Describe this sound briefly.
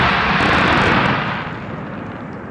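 Fireworks display at full barrage.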